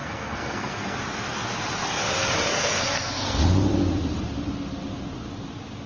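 Street-racing cars going past at speed: a rush of noise that builds, then a deep engine note that swells as they go by about three seconds in and fades away.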